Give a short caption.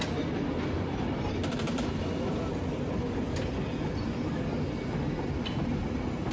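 San Francisco cable car rolling past close by on its rails.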